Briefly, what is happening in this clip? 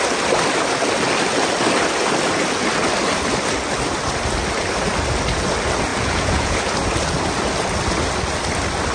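Water from the flooded pond rushing and churning through a breach in a beaver dam, a steady rushing with splashing.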